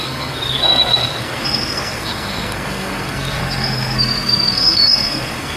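Rainforest ambience with scattered short, high chirping and warbling calls from forest wildlife, loudest about a second in and again around five seconds.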